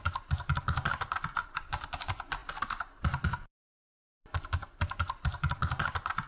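Rapid computer-keyboard typing, many keystrokes in quick succession. It comes in two runs, broken by a pause of about a second just past the middle.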